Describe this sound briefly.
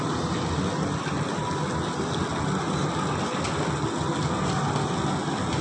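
Steady city ambience: an unbroken hum of distant traffic and activity, with no distinct events.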